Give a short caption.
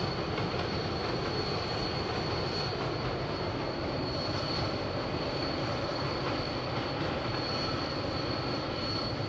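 Freight wagons rolling across a steel trestle railway viaduct: a steady rumble with a continuous high-pitched wheel squeal.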